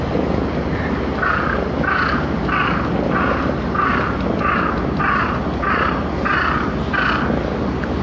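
A bird calling about ten times in an even series, a little under two calls a second, from about one and a half seconds in until near the end. Beneath it, the steady low purr of a ginger tabby cat being stroked.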